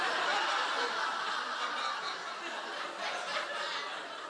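Audience laughing, loudest at the start and slowly dying away.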